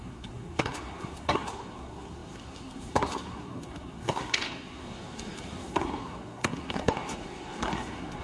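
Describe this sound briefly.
Tennis rally.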